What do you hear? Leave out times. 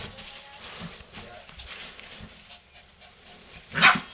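Lhasa apso barking while playing with a large rubber bouncy ball.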